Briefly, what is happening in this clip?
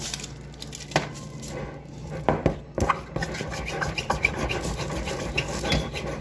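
Plastic sprinkle jar being handled and its lid twisted: rubbing and scraping.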